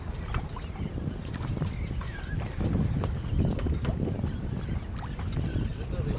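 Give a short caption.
Wind and water noise aboard a sailboat under way, a steady low rush with faint voices in the background.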